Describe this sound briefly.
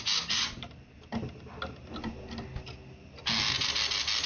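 Female common iora giving harsh, rapid rattling 'konslet' calls.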